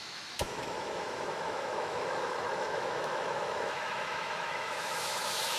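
A camping gas burner under a round griddle pan clicks alight and runs with a steady rushing flame. About four and a half seconds in, a slab of raw beef laid on the hot pan starts sizzling.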